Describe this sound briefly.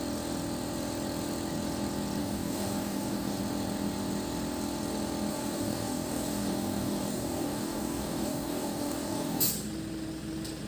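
An engine running steadily at constant speed.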